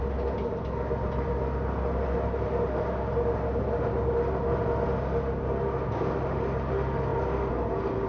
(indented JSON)
{
  "title": "berlin: friedelstraße - the city, the country & me: sewer works",
  "date": "2013-12-05 14:50:00",
  "description": "vibrating tamper, excavator loads a truck\nthe city, the country & me: december 5, 2013",
  "latitude": "52.49",
  "longitude": "13.43",
  "altitude": "46",
  "timezone": "Europe/Berlin"
}